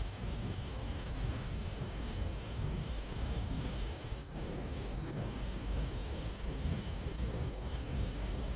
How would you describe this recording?
Insects sound, Early in the mountains, Zoom H2n MS+XY